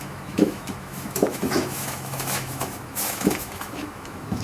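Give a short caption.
Paws and claws of a puppy and a kitten pattering and skittering on a wooden floor during play.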